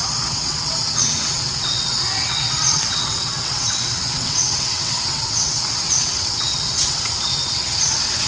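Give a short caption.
Outdoor wildlife ambience: a steady high insect drone.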